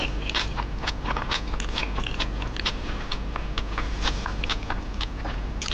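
Close-miked chewing of a mouthful of food: a quick, irregular run of small crunches and wet mouth clicks.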